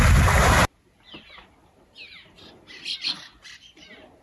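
A person hitting the water after a cliff jump: a loud splash and rush of spray that cuts off suddenly just under a second in. Faint bird chirps follow.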